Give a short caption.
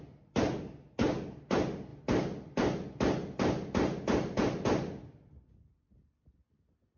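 Hi-Point 995 9mm carbine fired in a rapid string of about thirteen shots, speeding up as it goes, each shot leaving a short echoing tail.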